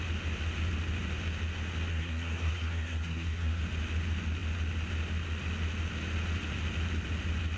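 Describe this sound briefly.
Helicopter in flight, heard from on board: a steady, loud low hum of rotor and engine with a hiss above it.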